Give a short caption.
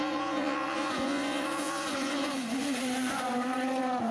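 Race car engine running at high revs. Its pitch dips and climbs back several times, with sharp cracks at the dips.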